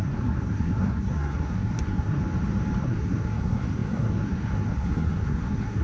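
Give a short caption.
Jet airliner cabin noise in flight: a steady low rumble of engines and airflow heard from a window seat.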